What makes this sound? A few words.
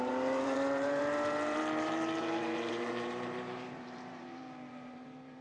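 race car engine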